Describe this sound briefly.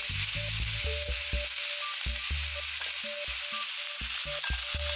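Steak searing in hot oil in a frying pan.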